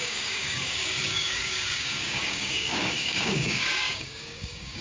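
Steady hissing rustle as a large folding umbrella's nylon canopy and runner are worked up its pole, with a few swishes near the end, then dropping away about four seconds in.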